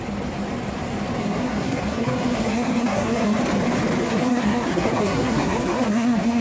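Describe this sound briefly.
Rod-coupled diesel shunting locomotive running at low speed as it hauls a passenger coach past.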